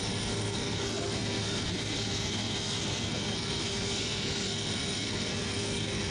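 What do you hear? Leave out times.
Steady jet airliner engine noise on an airport apron: an even rushing whine with a low hum underneath, unchanging throughout.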